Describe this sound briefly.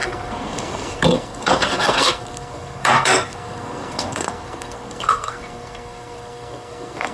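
Eggshells cracked against the rim of a drinking glass and pulled apart to separate the yolks from the whites.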